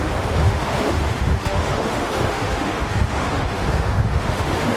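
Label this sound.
lake waves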